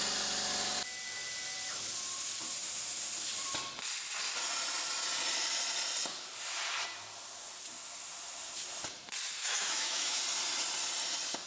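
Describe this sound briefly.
Plasma torch on a Langmuir Systems CNC plasma table cutting steel plate: a loud, steady hiss of air and arc, in several stretches that stop and start abruptly.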